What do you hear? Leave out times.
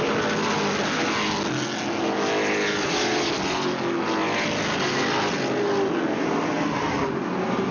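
A pack of short-track race trucks running at racing speed on an oval, their engines loud and continuous, the pitch rising and falling as they lift for the turns and accelerate out.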